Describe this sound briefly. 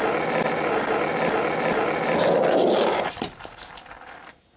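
Skateboard wheels rolling on an asphalt driveway in two runs, each broken by a sharp clack of the board striking the ground.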